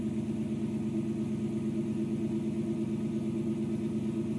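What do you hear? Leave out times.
Car engine idling through an aftermarket cat-back exhaust just after start-up, heard at the tailpipe.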